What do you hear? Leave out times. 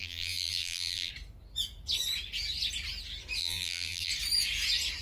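Many small birds chirping and twittering together, the calls overlapping almost without a break.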